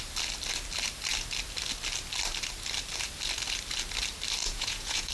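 A GAN 11 M Pro magnetic speedcube being turned quickly by hand through a repeated four-move sequence: a fast, irregular run of light plastic clicks and clacks from the layer turns.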